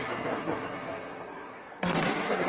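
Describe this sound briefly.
Aerial firework shells bursting overhead.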